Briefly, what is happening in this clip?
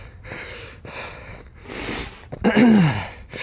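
A man panting hard while hiking uphill.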